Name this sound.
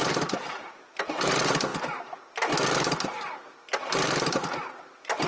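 snowmobile engine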